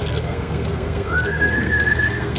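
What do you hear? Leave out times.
A steady low hum of traffic or machinery.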